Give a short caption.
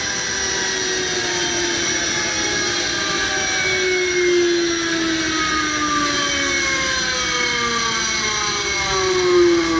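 Flow bench spinning a gear-type oil pump.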